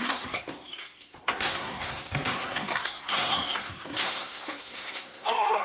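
A run of crashes and knocks with glass bottles clinking and breaking, as a man smashes things around a cluttered room.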